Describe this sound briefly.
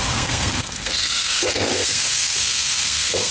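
Sliced onions and garlic sizzling in hot oil in a wok while being stirred with a wooden spatula.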